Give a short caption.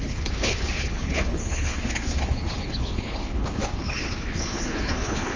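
Small birds chirping.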